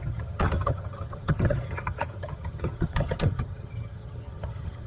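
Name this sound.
computer keyboard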